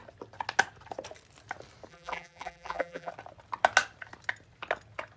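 Dogo Argentino crunching a bone in its jaws: a rapid, irregular run of sharp cracks and chewing as it breaks the bone apart with its teeth.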